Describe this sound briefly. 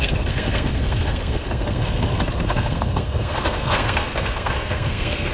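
Mountain bike descending a loose, stony dirt trail: wind buffeting the chest-mounted action camera's microphone in a steady low rumble, with a constant run of rattles and clicks from the bike and its tyres over the stones.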